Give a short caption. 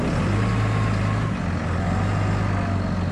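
Valtra T174D tractor's diesel engine running steadily under way, its speed dipping and rising a few times.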